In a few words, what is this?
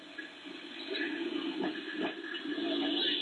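crowd chatter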